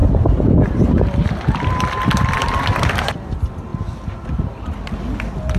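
A horse's hoofbeats thudding on turf, then a burst of crowd applause that cuts off suddenly about three seconds in.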